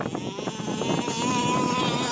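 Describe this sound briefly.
A radio-controlled KM 002TX car's motor revving up and down as the car drives.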